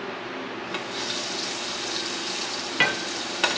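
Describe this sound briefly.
Salt-and-turmeric-coated shad fillets frying in lard in a small pan: a steady sizzle with a few clicks of metal tongs against the pan.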